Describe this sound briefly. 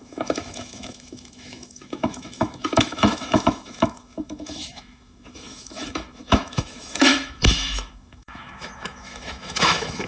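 A Shark Lift-Away vacuum's dust canister packed with dog hair being opened and emptied by hand.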